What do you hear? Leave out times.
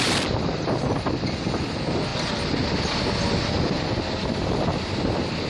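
Strong wind buffeting the microphone over the steady running of a timber truck's hydraulic log loader crane.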